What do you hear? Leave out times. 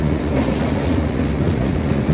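LHB passenger coaches of a departing express train rolling past: a steady rumble of wheels on rail, with irregular clicks as the wheels cross rail joints.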